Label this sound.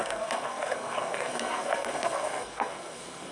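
microwave oven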